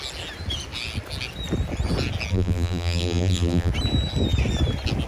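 A flock of gulls calling over one another in many short, overlapping cries, with a few thin falling whistles midway, over a steady low rumble.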